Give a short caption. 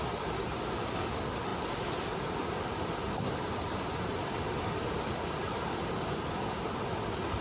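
Steady rush of the Eisbach's standing river wave, white water churning over the step in the channel, with a few faint short knocks.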